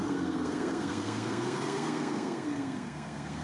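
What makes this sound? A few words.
SUV engine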